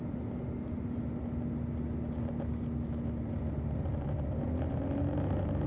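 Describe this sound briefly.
MCI D4500 coach's Detroit Diesel Series 60 engine running steadily.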